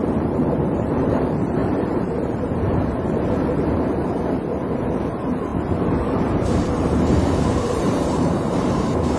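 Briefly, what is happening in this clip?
Steady low rumbling noise with no clear tone.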